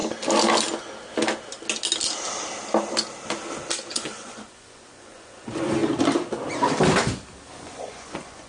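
Clicks, knocks and rustles of a handheld camera being carried and things being handled, a quick run of them at first and a rustling stretch later with one loud knock about seven seconds in.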